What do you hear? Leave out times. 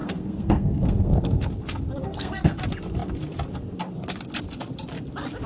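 Knocks, clatter and rustling of fishing gear (bags, rods, a crab pot) being lifted out of a van and handled.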